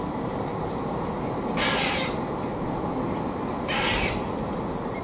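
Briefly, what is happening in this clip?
Grey squirrel giving its warning call.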